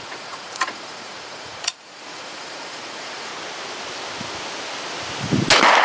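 One shot from a 20-gauge Remington rolling block single-shot shotgun, about five and a half seconds in, sharp and loud and dying away over about a second. Before it, steady outdoor air noise with two light clicks.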